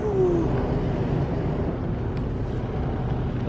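Steady outdoor background noise, a low rumble and hiss like distant traffic. A voice trails off in a long falling tone at the start, and a brief voice sound comes just before the end.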